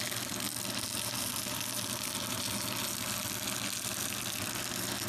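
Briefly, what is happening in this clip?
A chef's knife chopping a red onion fast on a wooden cutting board, a quick run of sharp taps.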